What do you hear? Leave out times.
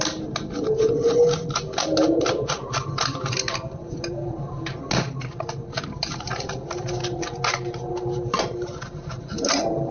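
Small screwdriver and the plastic and metal parts of an Ashley wireless handheld microphone clicking and tapping as the microphone is taken apart. It is an irregular run of light clicks.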